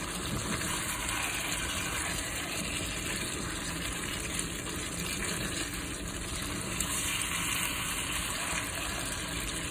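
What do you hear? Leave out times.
Chicken liver stew simmering and sizzling in a nonstick wok, a steady bubbling hiss with a few light ticks as a plastic spatula stirs it.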